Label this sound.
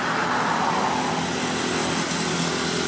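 traffic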